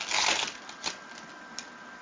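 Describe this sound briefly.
Trading card packs and their wrappers being handled on a table.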